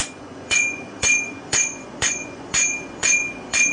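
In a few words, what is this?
hammer on anvil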